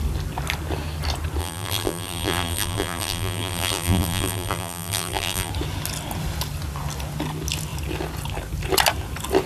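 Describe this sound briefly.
Two people eating deep-fried samosas: crunching bites of crisp pastry and wet chewing, with many small irregular mouth clicks.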